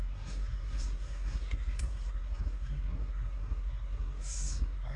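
Steady low rumble of an idling engine, with a few light metal clicks as a snow-chain link is squeezed closed in a long-handled chain repair tool, and a short hiss about four and a half seconds in.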